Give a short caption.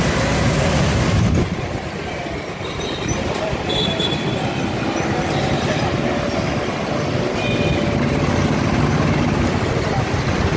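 Light street traffic, mostly motorbikes and scooters, running past, with a low rumble throughout and a few short horn toots.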